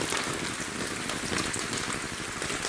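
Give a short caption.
Falling water drops pattering: many small irregular drips over a steady hiss.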